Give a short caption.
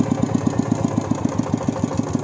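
Single-cylinder diesel engine of a công nông two-wheel tractor running, its firing strokes in a steady, even beat.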